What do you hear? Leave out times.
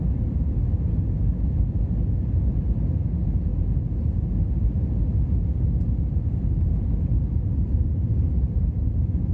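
Steady, loud low rumble of airflow and engines inside the cabin of an Airbus A320-214 on approach to land, with a few faint ticks now and then.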